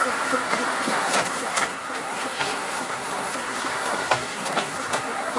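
Bala Lake Railway's narrow-gauge train running along the track, a steady rolling noise broken by sharp clicks from the rails every so often.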